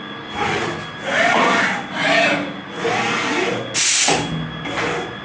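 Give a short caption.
PEAR EC32 vertical machining center running: a steady hum with faint steady tones.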